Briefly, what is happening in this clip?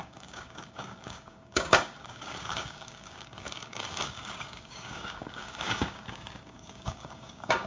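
Plastic mailer bag and bubble wrap crinkling and rustling as a parcel is cut open with scissors and the wrap is pulled off, with scattered sharp snips and clicks.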